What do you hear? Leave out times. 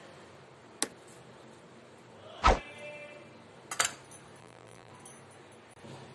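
Kitchen knife and hands knocking against a small ceramic bowl and a plastic cutting board while tomato pulp is scraped out: a few sharp, separate clicks.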